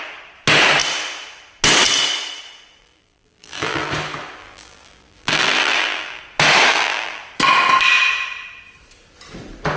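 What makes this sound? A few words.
hatchet chopping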